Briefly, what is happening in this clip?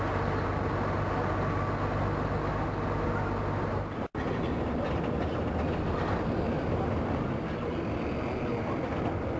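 Road noise heard from inside a moving vehicle: its engine hums steadily under the rush of tyres and air.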